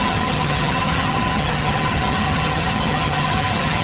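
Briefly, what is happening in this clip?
Airbus A330 freighter's twin jet engines running steadily as the aircraft rolls along the runway.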